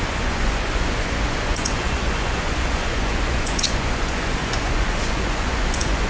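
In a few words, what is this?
computer mouse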